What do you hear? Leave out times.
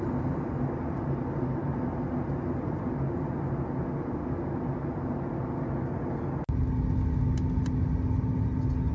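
Airliner cabin noise at a window seat: the steady roar of the jet engines and airflow.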